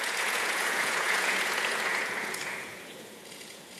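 Audience applause that holds steady for about two and a half seconds, then fades away.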